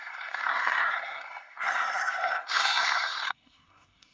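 Tiger making a harsh, noisy call in three stretches that stops abruptly about three and a half seconds in.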